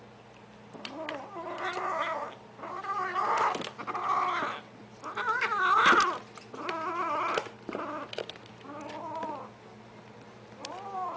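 Hungry kitten yowling angrily over its food, a string of about eight drawn-out, wavering calls, the loudest about five and a half seconds in.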